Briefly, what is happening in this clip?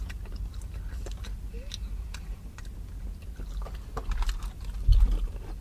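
Close-up biting and chewing of a fried, battered cheese corn dog: scattered short crunches.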